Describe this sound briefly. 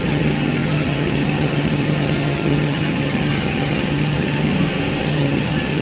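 Electric micromotor handpiece driving an FUE extraction punch, running with a steady whir and hiss and a faint high tone, without letting up.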